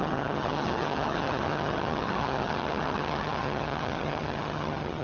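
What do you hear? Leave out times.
Small sea waves washing onto a sandy beach, with wind on the microphone.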